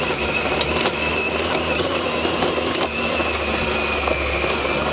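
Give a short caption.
Triumph Tiger 800 adventure motorcycle riding up a loose gravel track: engine running under wind and tyre noise.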